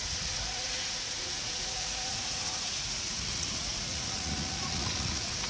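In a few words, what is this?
rain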